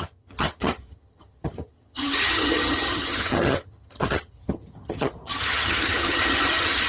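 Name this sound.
miter saw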